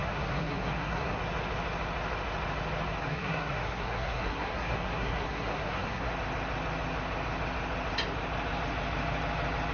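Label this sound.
dump truck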